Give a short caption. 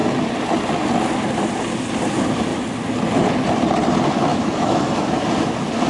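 A dog sled running on a snowy trail behind a team of huskies: a steady rushing, scraping noise of the sled's runners sliding over the snow, swelling a little now and then.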